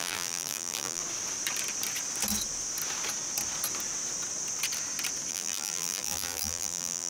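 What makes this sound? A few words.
insect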